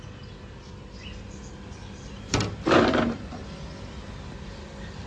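A sharp click a little over two and a half seconds in, followed at once by a short knock-and-rustle, over a steady background noise.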